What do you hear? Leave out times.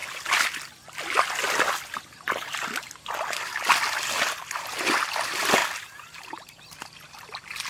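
Shallow muddy water splashing and sloshing as a barefoot person wades through it and gropes along the bottom by hand for fish.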